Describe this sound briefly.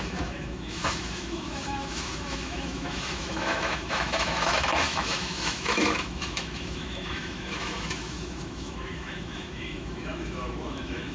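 A hand squeezing and mixing a damp salmon, flour and cornmeal dough in a plastic bowl: faint, irregular soft mixing noises with scattered light knocks against the bowl.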